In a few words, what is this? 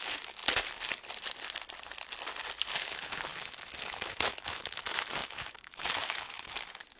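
plastic wrapper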